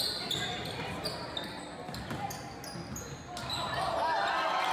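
Basketball being dribbled on a gym's hardwood floor, with sneakers squeaking as players run. About four seconds in, spectators' voices grow loud over the play.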